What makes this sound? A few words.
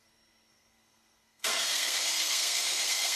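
starter motor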